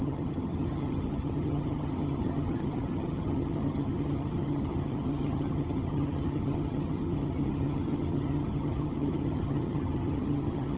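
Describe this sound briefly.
Airbus A320 cabin noise during descent, heard from a window seat over the wing: the steady rush of the jet engines and airflow, with a steady low hum running underneath.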